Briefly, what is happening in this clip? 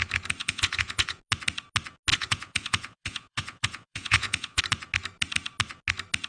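Rapid, continuous typing on a computer keyboard: a dense run of keystroke clicks.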